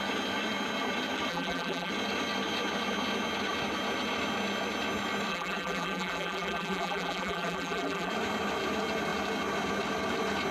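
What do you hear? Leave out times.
Stepper motors of a homemade CNC machine running, driving the 3D-printed carriage along its threaded rod: a steady whine of several held tones over an even mechanical rattle.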